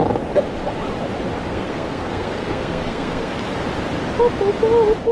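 Steady rushing noise with a short knock just after the start. From about four and a half seconds in there is a string of low, steady hooting notes, and the high hiss cuts off suddenly just before the end.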